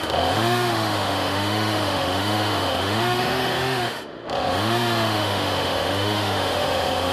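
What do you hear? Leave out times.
Remington 46cc two-stroke chainsaw running at full throttle while cutting into a standing tree trunk.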